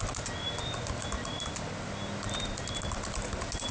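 Computer keyboard typing: quick runs of keystrokes with a short pause a little before halfway.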